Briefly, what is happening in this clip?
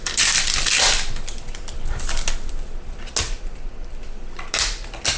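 Hands sliding and flipping glossy football trading cards.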